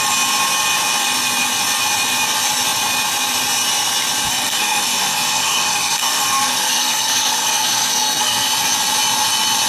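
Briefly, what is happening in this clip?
Hot-air rework station blowing a steady hiss with faint steady whine tones, heating a small circuit board to melt the solder and free its components.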